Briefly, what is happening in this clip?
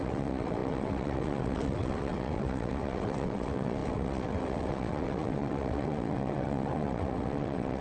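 MBTA Red Line subway car running at speed, heard from inside the car: a loud, steady rumble of wheels on the rails.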